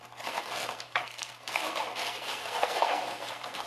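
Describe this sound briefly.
Plastic packaging bags crinkling and rustling as power cables are pulled out of them, in uneven handling noises.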